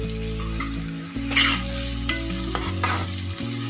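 Strips of carrot and bell pepper sizzling in hot oil as they are stir-fried in a wok, a metal spatula scraping and tossing them now and then. Low held notes that change every half second or so run underneath.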